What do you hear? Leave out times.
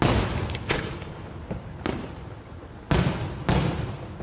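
Daytime aerial fireworks.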